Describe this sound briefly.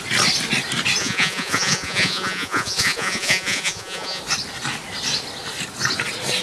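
Two pugs play-fighting, making a steady run of short, rapid pig-like grunts and snorts.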